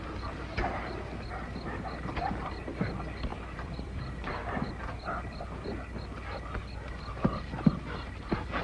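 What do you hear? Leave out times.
A pack of coonhounds whining and yipping.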